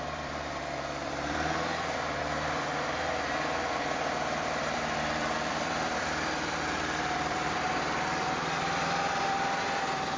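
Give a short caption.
Mercedes-Benz Unimog 421's diesel engine running as the truck crawls off-road over gravel and up a sandy slope.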